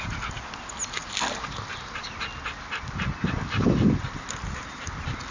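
Dogs playing close by: panting and paws scuffing and clicking on gravelly ground. About three and a half seconds in there is a loud, low rumbling thump.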